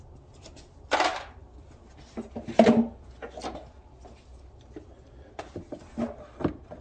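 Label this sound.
hand tools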